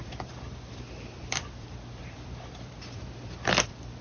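Seam ripper cutting and breaking the stitches in a quilt seam: a few faint, short snips, the loudest and slightly longer one near the end as thread is snapped and pulled from the fabric.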